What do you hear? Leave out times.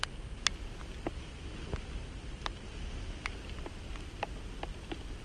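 Raindrops tapping on the camera.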